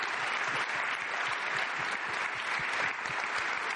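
Large audience applauding steadily: many hands clapping together in a dense, even patter.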